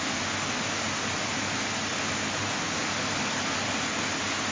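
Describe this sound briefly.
Steady, even hiss with a low hum underneath: constant room tone, with no sound from the lizard itself.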